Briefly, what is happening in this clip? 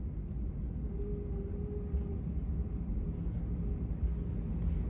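Airbus A320 cabin noise as the jet slows on the runway after touchdown: a loud roar of its IAE V2500 engines and the runway rumble.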